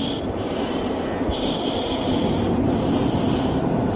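Steady roar of jet engine and airflow heard inside an F-16's cockpit in flight, with a thin steady high whine above it.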